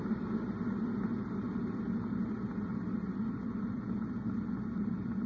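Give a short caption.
Krups cool-touch stainless steel electric kettle heating water toward the boil, a steady hiss and rumble.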